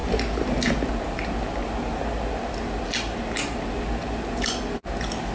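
Close-miked chewing of soft chocolate cream cake, with a handful of short, sharp wet clicks. There is a momentary break in the sound about four and a half seconds in.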